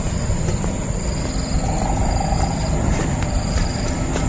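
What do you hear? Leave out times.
Footsteps on a dirt path and low rumbling handling noise on a handheld phone microphone while walking, with scattered light clicks.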